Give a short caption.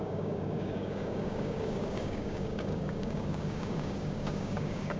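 A low, steady hum.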